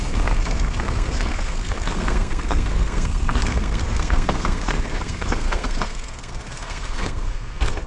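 Specialized Kenevo electric mountain bike riding down a rocky dirt trail: tyre noise with rattles and sharp knocks from the bike over stones and roots, over a steady low rumble. A louder knock comes about seven and a half seconds in, followed by a briefly quieter stretch.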